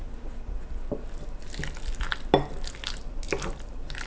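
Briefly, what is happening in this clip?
A wooden spoon mixing corn kernels, flour and water into a batter in a ceramic bowl.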